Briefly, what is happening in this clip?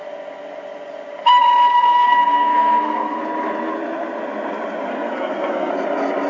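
LGB garden-scale model of the RhB Bernina railcar 31, its onboard sound module playing electric-railcar sounds.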